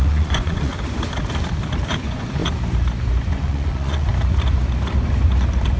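A vehicle driving along a dirt road: a steady low engine and tyre rumble, with scattered small knocks and clicks.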